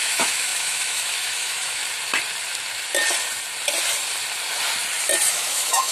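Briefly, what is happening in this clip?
Cabbage and potato curry frying and sizzling in a large metal wok (karahi) while a flat metal spatula stirs and scrapes it, with scattered clicks of the spatula on the pan.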